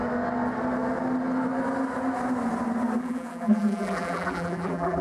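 Several four-cylinder mini stock race cars running hard in a pack. One engine note holds steady, then drops in pitch about four seconds in.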